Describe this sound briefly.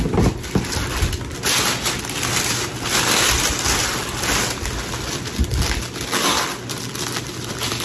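Packaging being handled: paper and box material crinkling and rustling in irregular spells as a pair of boots is unpacked.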